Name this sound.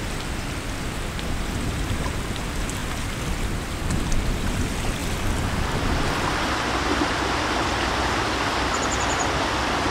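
running water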